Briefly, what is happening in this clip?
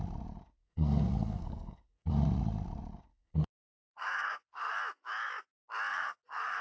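A hen clucking in short groups.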